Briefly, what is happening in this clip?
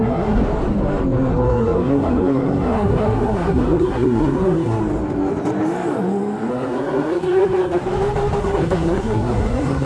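Nissan R32 GT-R's built, turbocharged RB32 straight-six running hard, its revs climbing, holding and dropping again and again as the throttle is worked.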